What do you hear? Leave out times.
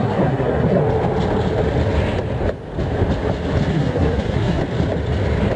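Passenger train of double-deck coaches, hauled by a CFR Class 41 electric locomotive, rolling past close by with loud wheel-on-rail noise and clickety-clack.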